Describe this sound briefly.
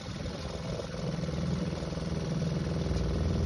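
Boat engine running steadily under way, a low drone with water splashing along the hull.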